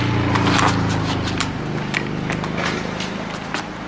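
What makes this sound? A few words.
motor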